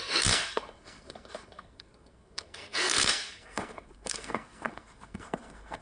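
Ryobi cordless drill fitted with a socket extension, run in two short bursts about three seconds apart, each lasting around half a second.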